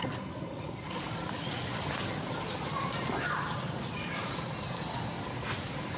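Steady, high, pulsing trill of forest insects, with a faint short chirp about halfway through.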